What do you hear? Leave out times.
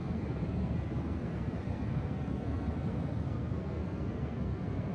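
Steady rushing noise with no clear tone or rhythm, heaviest in the low end.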